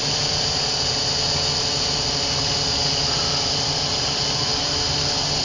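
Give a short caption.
XAircraft X650 multirotor's electric motors and propellers buzzing steadily as it hovers, a high whine over a lower hum.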